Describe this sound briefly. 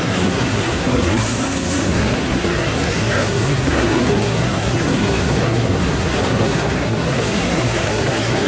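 Double-stack intermodal freight cars rolling steadily past, a continuous loud rumble of steel wheels on rail, with brief high wheel squeals now and then.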